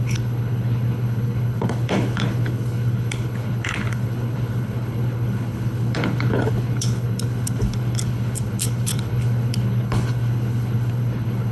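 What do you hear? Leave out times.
Small metal parts, bolts and the broken tripod handle's threaded studs, clicking and clinking as they are handled and set down on a workbench.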